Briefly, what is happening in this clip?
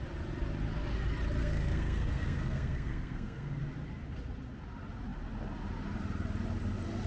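Street traffic.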